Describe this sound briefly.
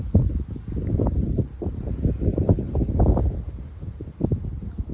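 Wind buffeting the microphone.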